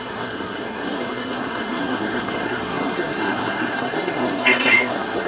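Steady city road traffic from passing cars, with a constant low hum underneath. A brief high-pitched tone sounds about four and a half seconds in.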